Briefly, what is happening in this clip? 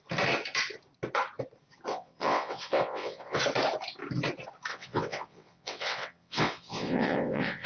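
Plastic wrap and a cardboard sleeve being crinkled, torn and pulled off a hockey card tin by hand: irregular crackles and rustles.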